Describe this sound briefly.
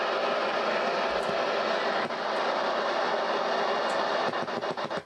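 Portable AM radio's speaker hissing loudly with static while the low-power AM transmitter is without power during a power-supply swap.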